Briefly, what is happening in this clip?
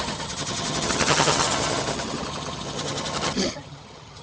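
A dog crawling through a fabric play tunnel.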